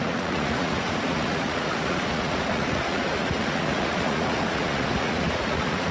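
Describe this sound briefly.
Shallow, clear stream babbling over and between stones, a steady rushing with water spilling through a low line of rocks.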